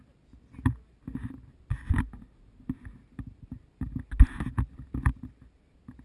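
Irregular knocks, creaks and rustles of a wooden elephant-riding seat shifting with the elephant's steps, the loudest knock about two thirds of the way in.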